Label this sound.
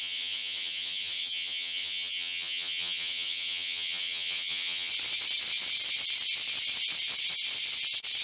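cicada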